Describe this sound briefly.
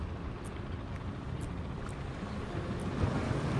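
Waves washing against rocks at the water's edge, with wind buffeting the microphone.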